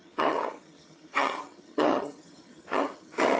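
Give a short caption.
Black spatula stirring and scraping thick, fully cooked rava kesari against a nonstick frying pan.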